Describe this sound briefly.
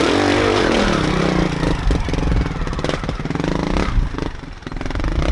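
Trials motorcycle engine blipped and revved hard as the bike climbs over rock steps.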